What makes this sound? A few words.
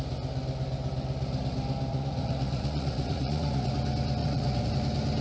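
diesel locomotive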